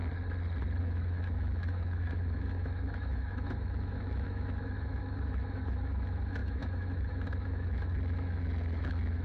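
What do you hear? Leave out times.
Yamaha ATV's single-cylinder four-stroke engine running steadily under way on a trail, loud and heavy in the low end.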